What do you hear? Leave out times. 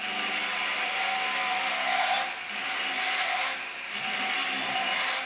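Right-angle porting tool spinning a carbide burr, with a high steady whine, while the cutting noise swells and fades over about six light sweeping strokes across a two-stroke cylinder's boost port. The burr head is angled to the wall, the right technique, and it cuts smoothly without jumping or chattering.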